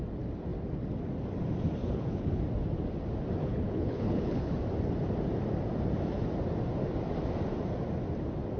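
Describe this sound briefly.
Ocean surf and wind.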